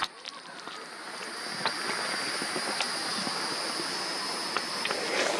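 Steady high-pitched drone of an insect chorus. A sharp click sounds under half a second in, with a few fainter ticks after it.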